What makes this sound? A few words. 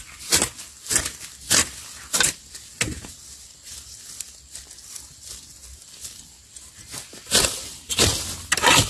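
chopping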